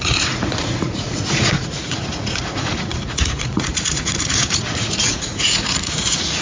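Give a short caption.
A kitchen knife shaving a dried cake of cleaning paste, scraping off crumbly chalky flakes.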